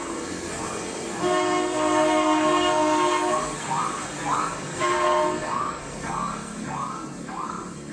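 An alarm-like wail rising and falling about twice a second, with a steady horn-like tone held for about two seconds and sounding again briefly a little later.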